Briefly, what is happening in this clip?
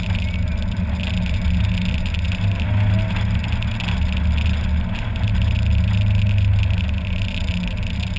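Mazda Miata driving with the top down: a steady low rumble of wind, engine and tyres in the open cabin.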